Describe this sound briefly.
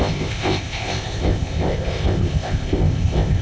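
Narrow-gauge steam locomotive No. 190 Lyd pulling away with its train.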